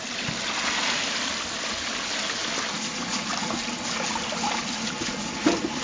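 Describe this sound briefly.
Steady running and splashing water as peeled prawns are rinsed by hand in a metal pot of water.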